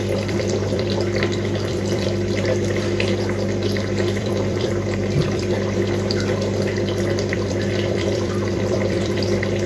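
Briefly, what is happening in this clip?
Aquarium filter running: steady bubbling and trickling water with many small pops, over a constant low hum.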